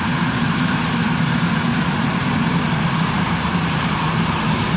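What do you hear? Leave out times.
Steam locomotive GKB 671, built 1860, running past with its train.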